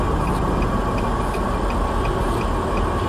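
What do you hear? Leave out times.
Steady engine and cabin noise from a car standing still, with faint, evenly spaced ticking.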